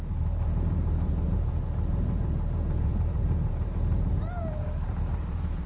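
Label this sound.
engine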